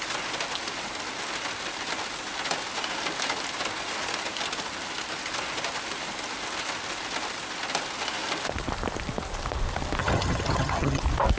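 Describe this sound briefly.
Steady rain falling and dripping.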